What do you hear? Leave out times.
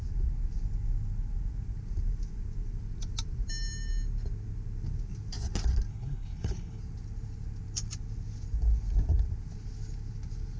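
Cabin noise of a 2007 Mercedes ML320 CDI turbo diesel being driven.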